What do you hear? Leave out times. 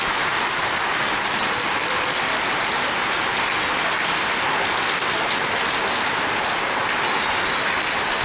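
Steady rain pouring down on wet ground and roofs, an even continuous hiss.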